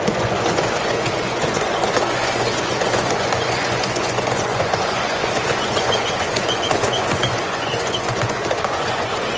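Model train coaches and wagons rolling past on the layout's track, their metal wheels clicking in a dense, steady clatter over rail joints and points.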